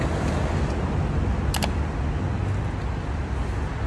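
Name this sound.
traffic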